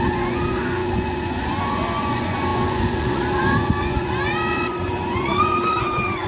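Riders on a spinning amusement-park thrill ride screaming: many drawn-out, overlapping high shrieks that rise and fall in pitch, thickest in the middle. Underneath runs a steady mechanical hum and a low rumble.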